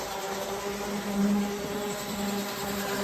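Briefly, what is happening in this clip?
Waterman standard-gauge Burlington Zephyr model train running on its track, giving a steady electric buzz with running noise.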